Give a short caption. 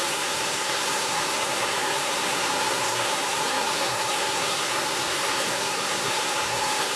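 Instant-noodle production line machinery running steadily: a constant mechanical drone with several held whining tones over an even hiss.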